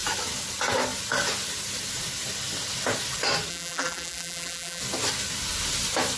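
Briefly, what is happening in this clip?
A metal spoon scraping and clinking irregularly against a metal kadai as a tomato and onion masala is stirred, over a steady sizzle of frying.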